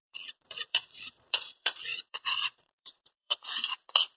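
A steel spoon scraping and tapping against a metal kadhai while ghee is spooned in: short irregular scrapes, about three a second, with a brief pause in the middle.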